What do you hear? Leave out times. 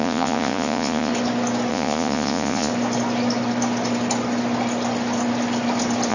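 Aquarium filter running: a steady low hum from its pump, with water trickling and dripping continuously back into the tank.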